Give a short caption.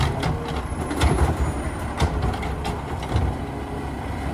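McNeilus ZR automated side-loader on a Mack MRU recycling truck lifting and emptying a cart.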